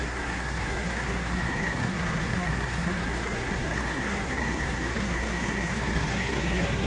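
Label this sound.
tractor engine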